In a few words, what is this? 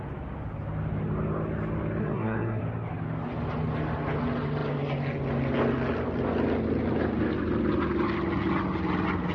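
propeller aircraft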